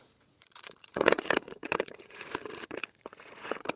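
Small Phillips screwdriver turning screws out of a plastic gel-blaster magazine shell, with the plastic being handled. After a quiet start, a dense run of small clicks, scrapes and crinkles begins about a second in.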